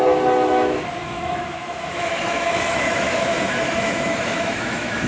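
Union Pacific diesel freight locomotives passing: the horn's chord sounds for about the first second and stops, then the engines and wheels rumble steadily as the train goes by.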